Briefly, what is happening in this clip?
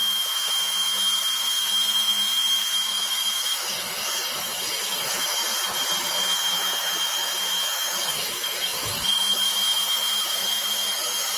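Hose-fed gas torch burning with a steady hiss as its flame heats a copper pipe fitting for soldering, with a thin high whistle running through it.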